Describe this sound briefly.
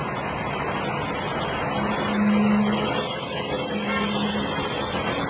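Truck and flatbed trailer running with a steady, noisy rumble.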